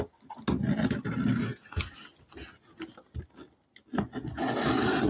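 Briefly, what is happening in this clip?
Cardboard box being handled and opened by gloved hands.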